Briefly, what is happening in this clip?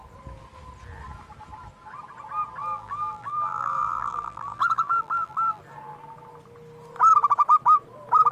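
Zebra dove (perkutut) singing: bursts of rapid, short, high coos.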